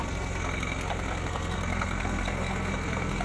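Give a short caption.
Diesel engine of a Komatsu D20P bulldozer running steadily.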